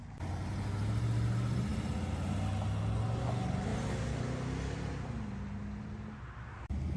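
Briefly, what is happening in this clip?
A string of cars accelerating away one after another, each engine revving up and dropping in pitch at every gear change.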